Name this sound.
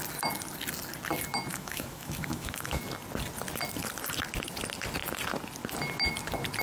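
cat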